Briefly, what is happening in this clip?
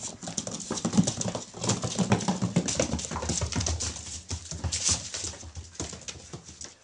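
A litter of six-week-old puppies playing rough together, with small growls and whines over the scrabble and click of claws on tile and rustling newspaper. The noise comes in busy spells with brief lulls.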